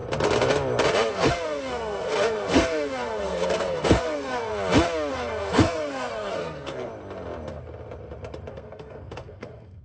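Motorcycle engine of a drag-racing quad revved in about six sharp throttle blips, each falling back toward idle. After the blips it dies down and is nearly quiet by the end.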